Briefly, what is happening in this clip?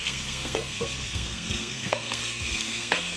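Beef pieces frying in a skillet, sizzling steadily, with occasional short clicks and scrapes of tongs against the pan as the meat is turned.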